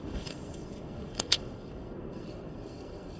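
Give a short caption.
Spinning reel being wound in, with a steady rough grinding from its worn line-roller bearing.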